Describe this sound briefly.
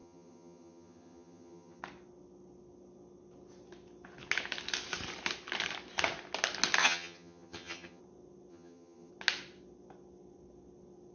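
Plastic snack bag crinkling as hands handle it and turn it over. There is a single light click.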